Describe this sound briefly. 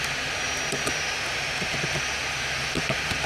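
Computer keyboard keys clicking in irregular bursts of keystrokes as short lines of text are typed, over a steady hiss.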